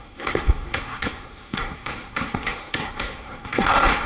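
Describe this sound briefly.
Irregular clicks, taps and scuffs.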